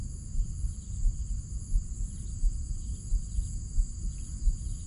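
Steady high-pitched chorus of crickets, over a low rumble with irregular soft thumps.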